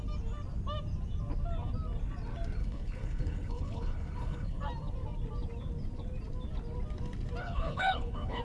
whooper swan soundscape ... dpa 4060s clipped to a bag to zoom f6 ... folly pond ... bird calls from ... teal ... shoveler ... mallard ... oystercatcher ... mute swan ... barnacle geese ... wigeon ... lapwing ... redwing ... dunlin ... curlew ... jackdaw ... wren ... dunnock ... lapwing ... some background noise ... love the occasional whistle from wings as birds fly in ... possibly teal ... bits of reverb from the whoopers call are fascinating ... time edited unattended extended recording ...